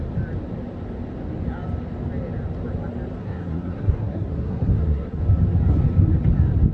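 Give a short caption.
A man's voice addressing an outdoor crowd, faint and distant, under a low, uneven rumble.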